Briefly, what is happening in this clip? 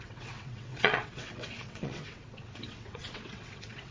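Eating sounds at close range: chewing and mouth sounds, with a few sharp clicks and knocks as food and containers are handled on the table, over a low steady hum.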